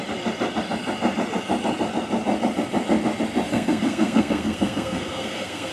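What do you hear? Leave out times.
WD Austerity 2-10-0 steam locomotive working a train past the platform: quick, even exhaust beats as it approaches.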